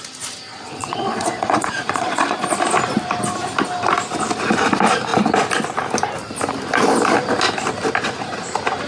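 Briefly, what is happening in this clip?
Scattered light clicks and rattles of a strap clamp's plastic corner blocks and band as it is fitted around the top of a square wooden box and tightened, with boards being handled.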